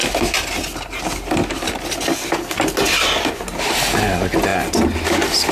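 Cardboard packaging being worked out of a toy box: cardboard scraping and sliding against cardboard, with irregular taps and knocks.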